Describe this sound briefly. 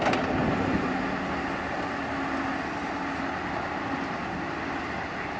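Diesel engines of Volvo excavators and tipper trucks running steadily while digging and loading soil, with a few sharp thuds as loads drop into the trucks' steel bodies.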